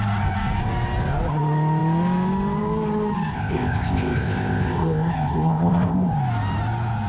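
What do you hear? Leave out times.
Drift car engine revving up and down over and over as the car slides through the corners, with tire squeal throughout.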